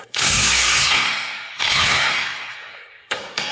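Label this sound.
cordless power tool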